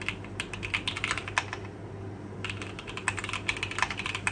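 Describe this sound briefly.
Typing on a Keychron Q60 mechanical keyboard with Gateron G Pro 2.0 Red linear switches, Cherry-profile dye-sub keycaps and a CNC aluminium gasket-mount case. The keystrokes give a soft, muted clack ("kotokoto") in quick runs broken by short pauses, over a faint steady low hum.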